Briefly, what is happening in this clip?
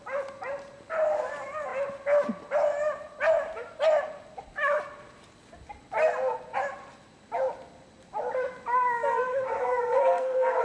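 15-inch male beagles baying as they run a rabbit's scent line.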